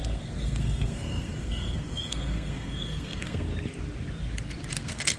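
Light clicks from a spinning reel's body and rotor being handled and turned in the hand, over a steady background hiss, with faint short bird chirps.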